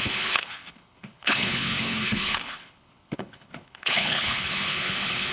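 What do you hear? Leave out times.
Handheld power drill running at high speed with a larger bit, boring the traction-stud holes through the aluminum tubes of a snowmobile running board frame.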